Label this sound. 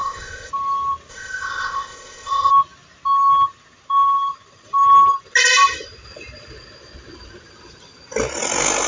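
vehicle beeper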